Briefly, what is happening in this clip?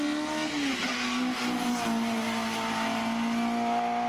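Hill-climb race car engine at full throttle.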